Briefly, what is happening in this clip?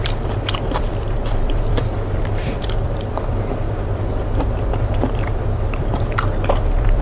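Close-miked chewing of raw salmon, with scattered wet mouth clicks and smacks, over a steady low hum.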